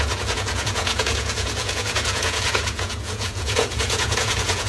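Shaving brush scrubbing and swirling thick shaving-soap lather on the face, a quiet, continuous rapid bristly rubbing as the lather is built up.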